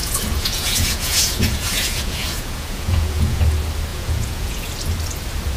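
Soapy water poured into the hands and splashed onto the face over a sink, with small irregular splashes and drips, and a low dull bump about two and a half seconds in.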